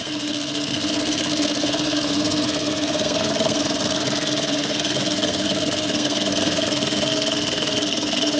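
Industrial lockstitch sewing machine running steadily at speed, with a fast even run of needle strokes, sewing net fabric through a gathering foot that gathers it as it stitches. It picks up speed in the first second or so.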